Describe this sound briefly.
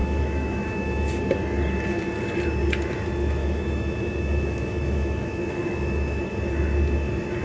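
Yeast-and-water feed being poured from a plastic tub into a daphnia culture tank: a steady trickle and splash of liquid falling into water, over a faint steady hum.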